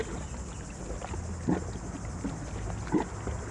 Entrelacs, France - côté lac
Glouglous dans des cavités de la berge en rochers et ciment. Véhicules de passage sur la RD991, avion. Bateaux sur le lac.
France métropolitaine, France, 22 July 2022, 12:35